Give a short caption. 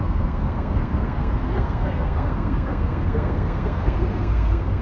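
City street traffic passing through an intersection: a steady low rumble of car engines and tyres, with people talking in the background.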